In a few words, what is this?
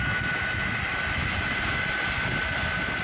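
helicopter engine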